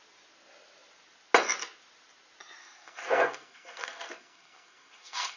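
Glass dessert mugs being handled: one sharp knock about one and a half seconds in as a mug is set down on a hard surface, then a few shorter scraping and clinking handling sounds.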